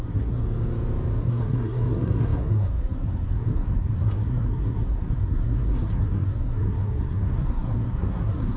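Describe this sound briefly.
Volkswagen T5 Transporter's 84 hp 1.9 TDI four-cylinder turbodiesel pulling hard under acceleration, heard from inside the cab over steady road drone.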